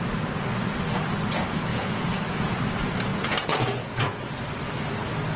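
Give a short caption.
Metal cooking utensils scraping and knocking against steel pots, a ladle in a pot of sweet-and-sour sauce and a spatula in a wok of fried chicken.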